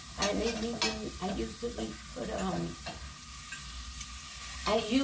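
Mushrooms sautéing in a frying pan, sizzling steadily while a utensil stirs and scrapes them around the pan, with two sharp knocks of the utensil against the pan about half a second and a second in.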